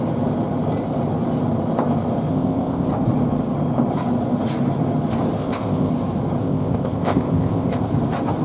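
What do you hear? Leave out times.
Steady low machine hum.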